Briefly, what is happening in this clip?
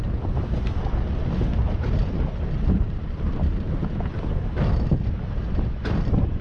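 Wind buffeting the microphone over the low rumble of a 2020 Toyota 4Runner TRD Off Road driving slowly down a dirt trail.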